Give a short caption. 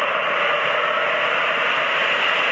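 Steady rolling rumble of a long string of O-gauge model tank cars passing close by on three-rail track, metal wheels running on metal rails.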